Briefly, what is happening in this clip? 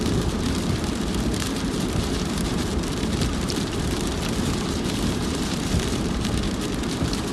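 Steady low rumble of a car driving: engine and tyre noise, with a few faint, scattered ticks.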